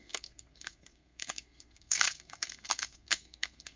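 Foil wrapper of a stick of chewing gum crinkling and tearing as it is peeled open by hand: a string of short crackles, with a louder rustle about two seconds in.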